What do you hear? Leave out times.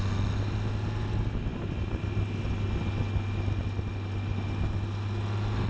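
John Deere 4020 tractor's six-cylinder engine running under way.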